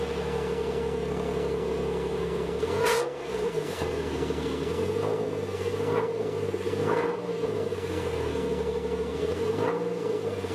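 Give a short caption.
2005 Toyota Tacoma V6 idling through AFE headers, Y-pipe and a MagnaFlow cat-back exhaust.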